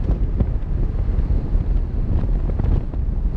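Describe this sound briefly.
Wind buffeting the microphone of a camera on a moving vehicle, over the steady low rumble of the vehicle and its tyres on the road.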